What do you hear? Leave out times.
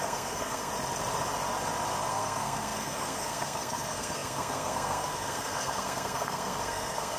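1967 Ski-Doo Olympique's 250 cc single-cylinder two-stroke engine running as the sled travels along the trail.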